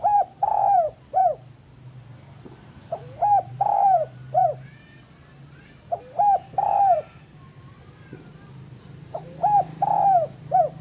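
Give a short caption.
Spotted dove (tekukur, derkuku) cooing.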